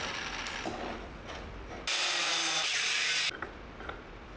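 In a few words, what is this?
power tool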